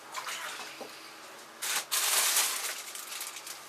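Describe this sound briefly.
Fish-kitchen handling noise: short bursts of running tap water and the rustle of a plastic bag as a whole fish is moved.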